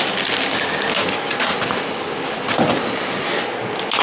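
Plastic packaging bag rustling while a boxed 3D-printer filament unit is handled, with a few sharp light clicks and knocks spread through it.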